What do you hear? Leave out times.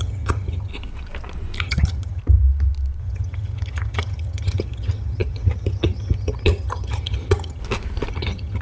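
Close-miked chewing and biting of a soft paneer shawarma wrap in kuboos bread, with many short wet clicks and smacks of the mouth.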